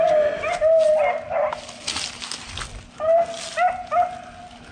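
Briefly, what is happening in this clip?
Pack of beagles baying on a cottontail's trail: long, wavering bawls from several dogs at once, the sound of hounds running a rabbit by scent. Dry brush and leaves rustle close by.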